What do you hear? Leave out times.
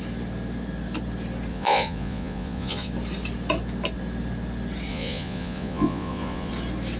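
Screwdriver turning the mounting screws of a new toggle light switch into its wall box: scattered small metallic clicks and knocks.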